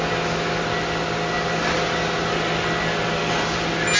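Steady background hum, then about four seconds in a single sharp metallic click from a torque wrench tightening a pump's piston guide bolt. The click marks the wrench reaching its set torque.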